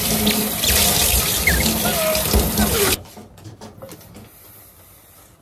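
Kitchen tap running into the sink while a steel bowl is rinsed under it, with a few short squeaks over the water. The water shuts off suddenly about three seconds in, leaving only faint handling sounds.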